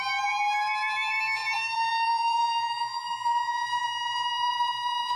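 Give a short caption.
Weather alert radios going off for a warning.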